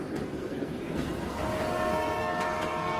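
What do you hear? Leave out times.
Passenger train running with a steady rumble.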